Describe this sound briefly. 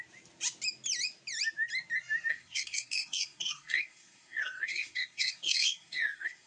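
Caged drongo singing a long, varied run of quick whistles, chirps and chattering notes, mixed with harsh rasping bursts.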